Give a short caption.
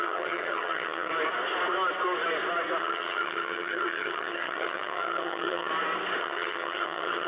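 CB radio receiving long-distance skip: several distant stations talking over one another, a garbled jumble of voices through the receiver, with low steady tones coming and going beneath.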